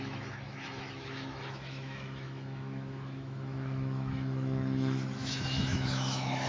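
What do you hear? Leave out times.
Radio-controlled model turbine jet making flying passes.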